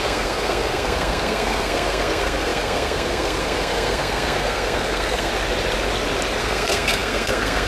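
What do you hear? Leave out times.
Steady rushing of flowing river water.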